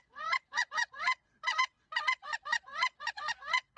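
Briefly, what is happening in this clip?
A flock of snow geese calling.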